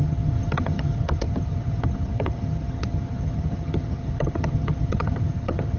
neoscenes: corn snow on hat
Toano Mountains, NV, USA, 22 April 2010, ~14:00